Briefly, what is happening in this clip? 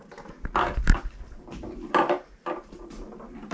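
Home-made chain-reaction contraption running: dominoes toppling and small objects knocking, rattling and dropping along wooden tracks and plastic cups. It comes as irregular clusters of clicks, clatters and thunks with short lulls between.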